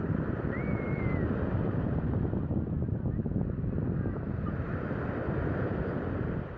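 Small sea waves breaking and washing up on the shore, a steady rush of surf with wind buffeting the microphone.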